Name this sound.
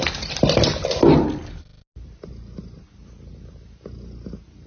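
cat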